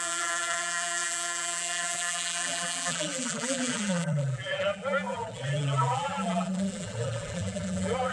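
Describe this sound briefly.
Garden tractor pulling engine at full throttle dragging a weight-transfer sled.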